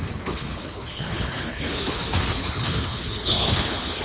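Basketballs bouncing on a hardwood gym floor, a run of dull thumps, with short high squeaks of sneakers on the court, echoing in the large gym.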